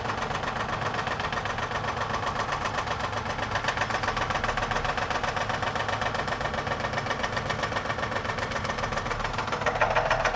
lisbon, travessa do salitre
hotel lisboa plaza, room 612, window open